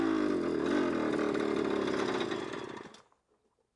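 Moped engine running steadily under way, then the sound falls away to silence about three seconds in.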